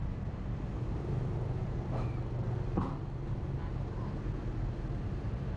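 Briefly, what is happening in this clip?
Steady road and engine noise with wind rumble, heard from a vehicle driving along a street.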